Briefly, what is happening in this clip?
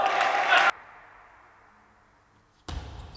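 Table tennis rallies: a celluloid-type plastic ball clicking sharply off bats and table in quick exchanges.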